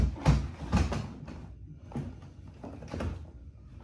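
Handling noise from a soft fabric tool bag as a nail gun is worked into it: a series of irregular scuffs, rustles and knocks, loudest in the first second or so and quieter after.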